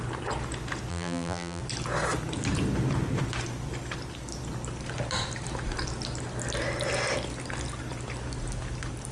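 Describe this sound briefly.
Close-up eating sounds: noodles slurped in and chewed with wet mouth noises.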